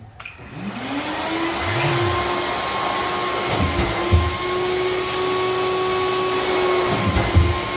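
An old DeWalt dust extractor spins up and runs steadily at full suction, pulling air through a drywall sander's head and hose. About two seconds in, the sander motor briefly spins up and winds down. A few knocks from the sander head come near the middle and near the end; the suction is too weak to hold the sander against the ceiling.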